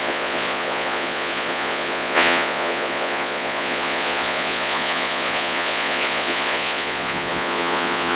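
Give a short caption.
Small mountain stream cascading down rocks: steady rushing water.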